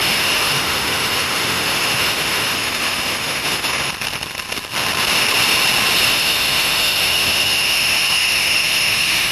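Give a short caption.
Snowmobile running at speed on an asphalt drag strip, heard from a helmet camera.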